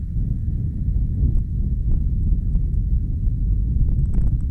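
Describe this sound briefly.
Loud, steady low rumble of wind and movement on a moving action camera's built-in microphone, broken by frequent irregular knocks and rattles.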